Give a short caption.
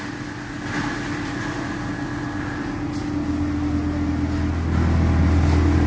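Plastic pallet crusher running empty: a steady machine hum.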